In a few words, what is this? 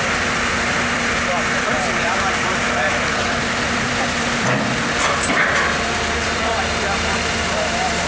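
excavator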